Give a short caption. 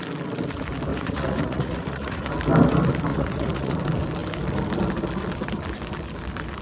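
Heavy rain falling in a steady hiss.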